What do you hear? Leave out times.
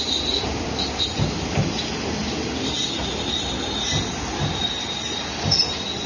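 Two-car KiHa 37 diesel railcar set arriving at a station.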